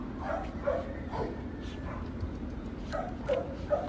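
Dog giving short, pitched play barks while two dogs wrestle: three in the first second and a half, then three more near the end.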